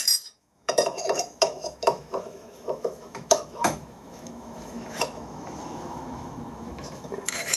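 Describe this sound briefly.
Steel tooling and hand tools clinking and clanking as a cutter holder and spanner are handled at a milling machine's spindle. Many separate sharp clinks.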